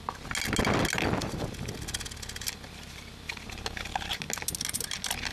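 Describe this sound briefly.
Irregular metallic clicks, clinks and rattles of a hand tool and loose flanged nuts as the four mushroom bolts holding a VW T4 seat base to the floor are undone and the nuts set down.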